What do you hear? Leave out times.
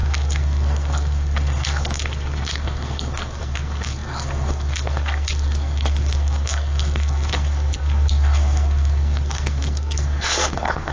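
Close-miked chewing and biting of fried chicken and chicken biryani eaten by hand, with many sharp wet clicks and smacks throughout, over a steady low hum.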